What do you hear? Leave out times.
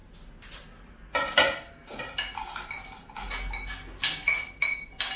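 Chopsticks clinking and scraping against a ceramic plate as shredded cabbage, carrot and onion are pushed off it into a mixing bowl.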